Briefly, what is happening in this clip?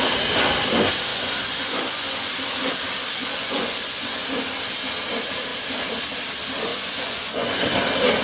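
Steam locomotive 60163 Tornado, a three-cylinder Peppercorn A1 Pacific, standing with steam hissing steadily.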